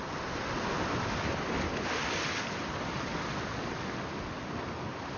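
Sea surf breaking and washing over shore rocks, with wind on the microphone. A louder surge of wash comes about one and a half seconds in.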